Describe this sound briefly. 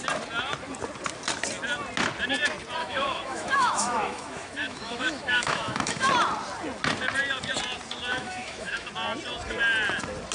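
Rattan weapons striking armour and shields in an SCA armoured combat bout: irregular sharp knocks throughout, over a bed of spectator chatter.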